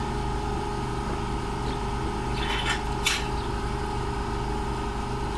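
Steady drone of an engine running at constant speed, several pitched tones held level, with two short sharp knocks about two and a half seconds in.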